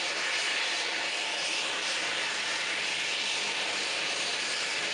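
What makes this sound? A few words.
rocket engine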